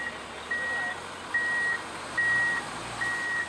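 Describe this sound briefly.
Douglas aircraft tow tractor's engine running as it moves a Boeing 757-200.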